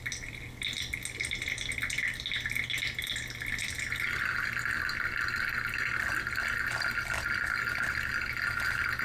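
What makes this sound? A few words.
water pouring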